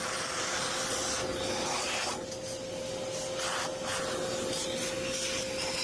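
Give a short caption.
A motorized tool running with a steady whine and hiss.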